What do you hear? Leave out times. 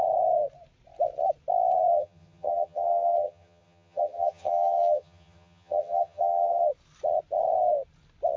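Spotted dove (tekukur) cooing over and over: short low coos in runs of two or three.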